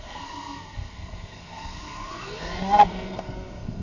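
Twin 1400KV brushless electric motors with 10x4 three-blade propellers on a radio-controlled ATR 72-600 model whining up in pitch as the throttle opens for takeoff, after a brief lower blip near the start. A sharp knock about three seconds in is the loudest moment.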